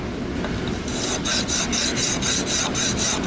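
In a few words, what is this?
hand saw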